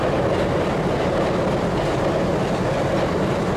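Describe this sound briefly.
Electric passenger trains crossing a steel girder railway bridge, a loud rumble with clickety-clack of wheels on the rail joints.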